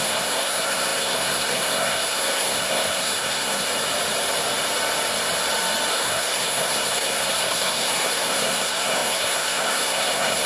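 4-axis CNC router's spindle running at speed, its end mill carving a block of epoxy tooling board held in the rotary axis: a steady high whine over a continuous cutting hiss.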